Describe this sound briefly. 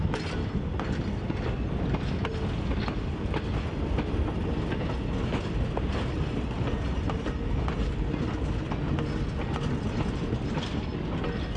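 Passenger train cars rolling past close by, their steel wheels clicking steadily over the rail joints.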